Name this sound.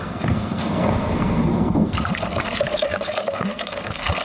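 pouring liquid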